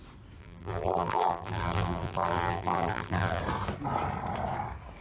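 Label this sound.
dog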